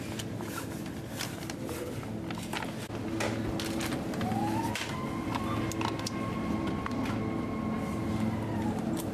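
Steady hum of supermarket refrigerated display cabinets, with clicks and rattles of items and a plastic basket being handled. About halfway through, a tone rises, holds for about five seconds and falls away.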